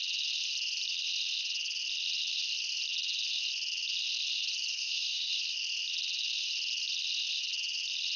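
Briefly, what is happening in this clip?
Steady, high-pitched insect chorus.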